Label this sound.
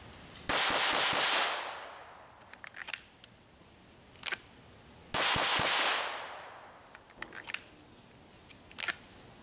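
gunshot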